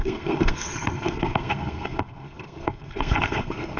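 Handling noise on the camera: sharp, irregular knocks and scraping as a fishing rod's grip and the angler's hands bump and rub against the chest-mounted GoPro while he fights a fish.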